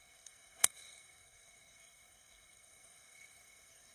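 A golf club striking a golf ball off the fairway: one sharp, crisp click a little under a second in, followed by faint outdoor background.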